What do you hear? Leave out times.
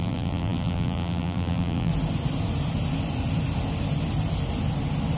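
Compressed-air spray gun hissing steadily as it lays clear coat on a car panel, over a steady low hum.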